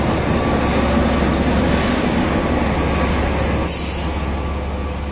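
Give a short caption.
HŽ series 2132 diesel shunting locomotive moving slowly with passenger coaches. Its engine gives a steady low drone.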